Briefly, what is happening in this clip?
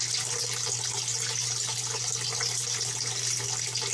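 Water from an aquaponics bell siphon's drain pipe pouring in a steady stream into the fish tank, splashing and bubbling at the surface. The siphon has kicked in and is draining the gravel grow bed. A steady low hum runs underneath.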